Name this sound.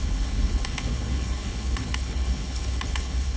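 clicks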